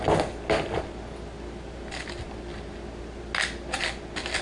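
Clear plastic tackle box set down on a table with a knock, then plastic clicks and rattles as it is opened and its compartments are picked through.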